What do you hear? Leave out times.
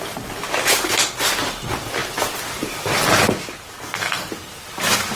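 Irregular footsteps with rustling and crunching over loose paper and debris on a floor.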